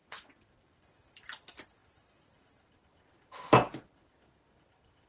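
Hand-held spritzer bottle of ink and isopropyl alcohol sprayed in a few short bursts, about a second apart at first, with a louder burst and knock about three seconds in.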